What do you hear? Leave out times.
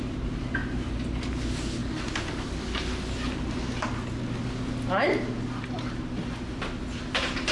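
A steady low hum of machinery with scattered small clicks and knocks.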